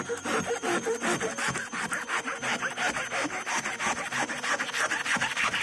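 Knife sawing through a lump of dried rubber-tree latex in rapid, even back-and-forth strokes, about six a second.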